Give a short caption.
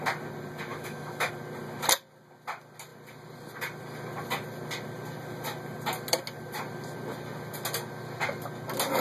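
Elna TSP 72C zigzag sewing machine stitching a decorative pattern at speed.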